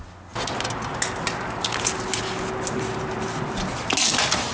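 Scraping and rattling of an old metal Suburban RV tank water heater being slid out of its wall compartment, a continuous rough rasp with small knocks, and a sharper scrape near the end.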